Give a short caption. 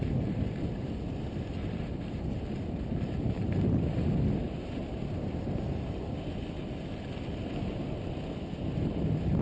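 Wind buffeting an action camera's microphone during a fast descent on a groomed piste, a steady low rumble that swells a few times, with the scrape of the run over the snow underneath.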